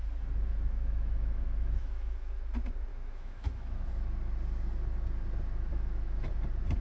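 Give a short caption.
Hyundai Tucson heard from inside the cabin: a steady low engine rumble throughout.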